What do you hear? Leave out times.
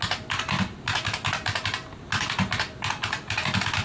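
Typing on an IBM Model F buckling-spring keyboard.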